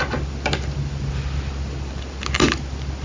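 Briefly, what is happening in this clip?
A plastic piping bag full of slime being peeled and torn open by hand.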